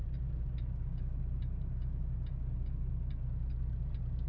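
Semi-truck's diesel engine idling with a steady low rumble, heard inside the cab, with a light, fairly even ticking over it.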